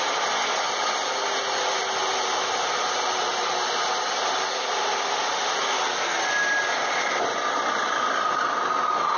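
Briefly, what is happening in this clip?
GCO 2000 cut-off saw (policorte) fitted with a toothed wood blade, its motor starting abruptly at full speed and running steadily while the blade is lowered through a thick block of wood.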